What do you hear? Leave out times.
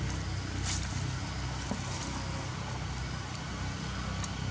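Steady low hum of distant motor traffic, with a few faint, sharp clicks and rustles scattered through it.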